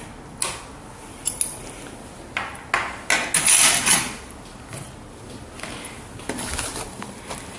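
Small metal lock tools and a car door lock cylinder being handled: a few sharp metallic clicks and clinks, then a louder, longer clatter about three and a half seconds in, and soft rustling near the end.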